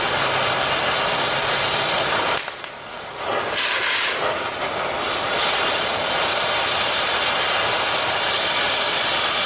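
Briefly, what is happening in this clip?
Oxy-fuel cutting torch running with a loud, steady hiss as it cuts through the steel flange of a heavy truck axle's wheel hub.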